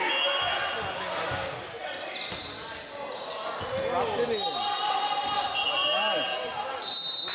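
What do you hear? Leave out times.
Busy, echoing gymnasium during volleyball play: players' shouts and chatter, with volleyballs bouncing and being struck on the hardwood court.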